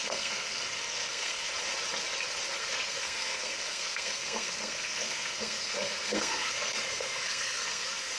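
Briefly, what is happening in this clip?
A whole chicken frying in hot oil in a metal pot, a steady sizzle, with scattered clinks and scrapes of a slotted spatula against the pot as the chicken is turned and lifted out.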